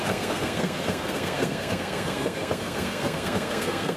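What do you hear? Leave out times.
A train rolling through at speed, its wagons clattering steadily over the rail joints.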